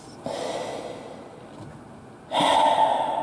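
A man breathing out heavily twice. The second breath, near the end, is louder and starts suddenly, and each one fades over about a second.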